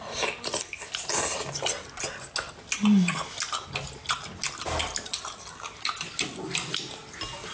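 Close-up eating sounds: wet chewing and slurping of a piece of seafood dripping with chili oil, full of sharp mouth and utensil clicks, with a short hummed "mm" about three seconds in.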